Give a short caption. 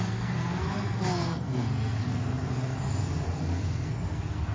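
Engines of several compact demolition derby cars revving up and down over one another.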